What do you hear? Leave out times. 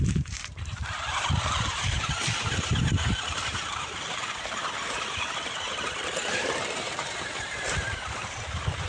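Small electric motor and gear whine of a toy RC rock crawler driving over gravel while towing a loaded trailer, the pitch rising and falling with the throttle.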